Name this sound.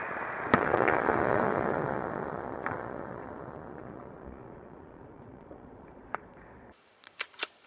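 gunshot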